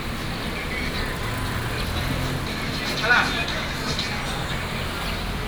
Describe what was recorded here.
Walk through the market, The sound of the vendor, Traffic sound, sound of the birds